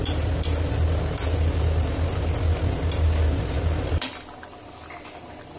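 A steel ladle stirring simmering chicken curry in a metal kadai, clinking against the pan several times over a steady low hum and a sizzling haze. About three and a half seconds in, the hum and sizzle cut off suddenly, leaving only a faint bubbling simmer.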